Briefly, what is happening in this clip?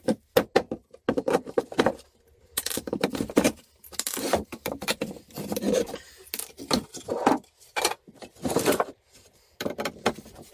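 Hand tools dismantling a wooden pallet: a steel claw hammer and prying tool knocking and levering the nailed deck boards off the blocks, giving many irregular knocks and metallic clinks.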